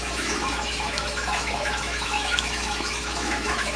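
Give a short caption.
Steady trickling and dripping of running water, with small crackles throughout, over a constant low hum.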